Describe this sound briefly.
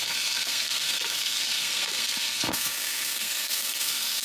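Sliced boiled potatoes frying in butter fat in a pan: a steady sizzle.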